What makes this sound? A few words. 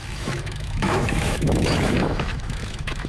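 bicycle tyres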